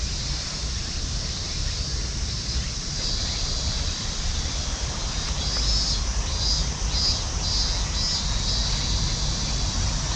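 Insects calling in a steady high-pitched band, with a run of about six pulses, roughly two a second, a little past the middle. A low rumble runs underneath.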